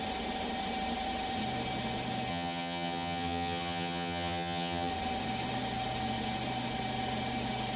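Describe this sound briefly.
Small CNC lathe's inverter-driven spindle running with a steady whine while the tool takes a light facing cut across a plastic bar.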